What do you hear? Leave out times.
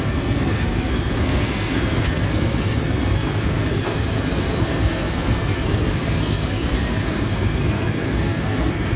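Six-spindle CNC machine for circuit boards running, a steady, even mechanical noise with no pauses.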